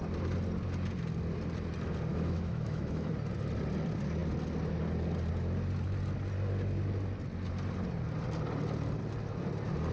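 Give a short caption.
Hammerhead GTS 150 go-kart's single-cylinder engine running under throttle at speed, its pitch shifting up and down as the throttle changes, heard from the driver's seat.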